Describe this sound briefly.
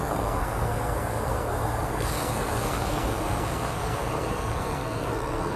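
Steady low outdoor background rumble.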